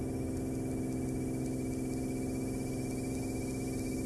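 Cirrus SR22's six-cylinder Continental IO-550 engine and propeller at full takeoff power during the takeoff roll, a steady, even drone made mostly of low tones, with a faint thin high tone over it.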